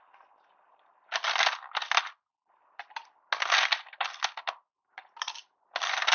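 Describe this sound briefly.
Ice cubes clinking and clattering as they are taken by hand from a tub of ice and dropped one by one into a tall bottle of milky coffee mixture. Dozens of sharp clinks come in irregular clusters with short pauses between them.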